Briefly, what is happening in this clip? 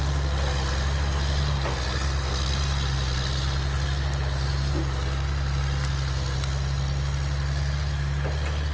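Log truck engine running steadily under a constant low drone.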